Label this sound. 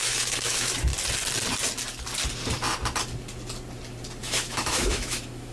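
packaging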